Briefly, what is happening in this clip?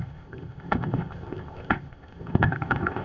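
Small waves slapping and knocking irregularly against the plastic hull of a sit-on-top fishing kayak, over a steady low rumble of water and wind.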